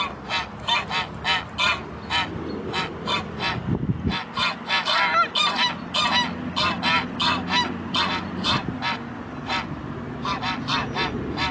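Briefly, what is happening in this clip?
Greylag geese honking.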